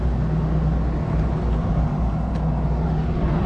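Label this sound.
aircraft engine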